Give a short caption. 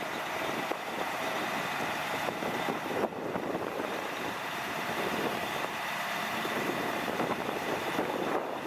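A 2004 Sterling AT9500 dump truck's Caterpillar C12 diesel engine idling steadily, with wind gusting on the microphone.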